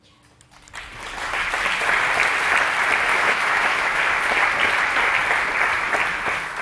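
Audience applauding: the clapping starts about a second in, swells quickly to a steady level, and tapers off near the end.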